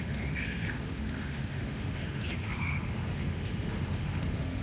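A bird's short, nasal calls, a couple near the start and one about two and a half seconds in, over a steady low background rumble with a few faint clicks.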